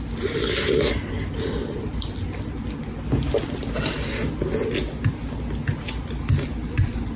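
A person biting into and chewing a piece of chicken close to the microphone, with soft wet mouth sounds and a few short sharp clicks near the end.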